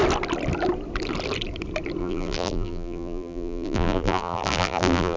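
Churning rapids water on a waterproof camera as it goes under: loud turbulent gurgling and rushing that starts suddenly, eases off, then surges again about three and a half seconds in.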